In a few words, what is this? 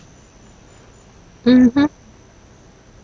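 bird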